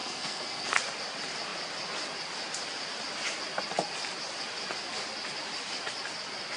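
Steady high-pitched drone of insects, with a few light snaps and rustles from monkeys moving in the branches, the sharpest about half a second in and again about three and a half seconds in.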